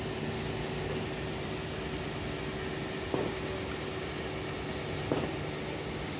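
Large diesel engine running at a steady hum, with two short knocks about three and five seconds in.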